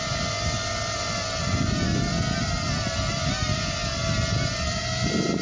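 Hover Camera Passport quadcopter's four caged propellers hovering, a steady whine whose pitch wavers slightly.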